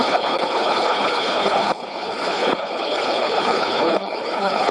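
Sony shortwave receiver in AM mode playing a weak FM-modulated shortwave broadcast: dense rushing noise and garbled audio with no clear speech. The level drops suddenly four times and climbs back.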